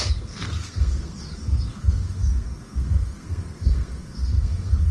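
Birds calling with short, quickly falling chirps over a steady high insect drone, with low rumbling thumps about twice a second underneath.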